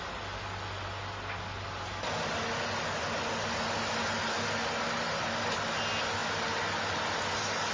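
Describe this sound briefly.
Diesel engines of excavators and dump trucks working earth: a loud, steady engine noise.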